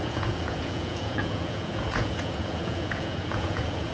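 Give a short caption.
Wooden spatula stirring chicken pieces in thick korma gravy in a nonstick pan.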